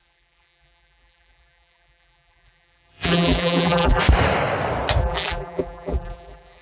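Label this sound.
rifle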